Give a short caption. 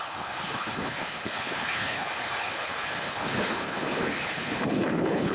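Diesel engine of a John Deere eight-tyred four-wheel-drive tractor running steadily under load as it pulls an air seeder, heard from a distance.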